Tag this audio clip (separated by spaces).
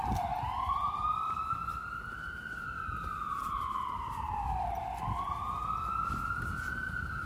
ambulance lit loud